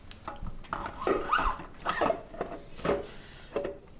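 Irregular metal clanks, knocks and scrapes, with a few short squeaks, as the torque converter and Turbo 400 automatic transmission are worked by hand into place against the engine.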